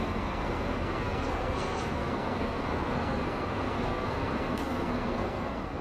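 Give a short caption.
Diesel engine of a Scania-chassis Modasa Zeus 3 double-decker coach running steadily.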